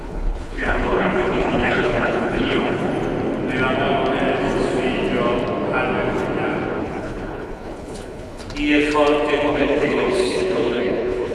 Perugia, Italy - inside the church
a minute inside the church while the mess was going on. reverbs.